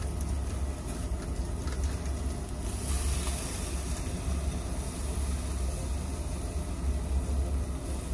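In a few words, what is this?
sizzling steak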